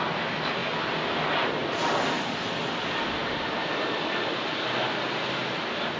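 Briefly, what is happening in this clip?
Jet airliner engines running, loud and steady throughout.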